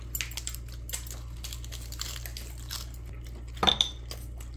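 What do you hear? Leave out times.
Metal chopsticks and dishes clicking and clattering at a meal table, over a steady low hum.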